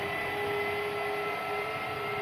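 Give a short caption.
Electric car polisher running steadily while buffing paintwork: a machine whine with a few held tones.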